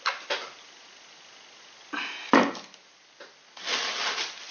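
A woman sniffs twice in quick succession, then sneezes once about two and a half seconds in, a short intake and a sudden loud burst. A breathy rustling noise follows near the end.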